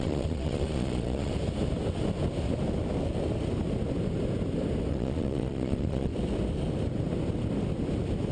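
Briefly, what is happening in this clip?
Loud, steady wind rush buffeting the microphone of a camera carried by an inline speed skater rolling down an asphalt road at speed.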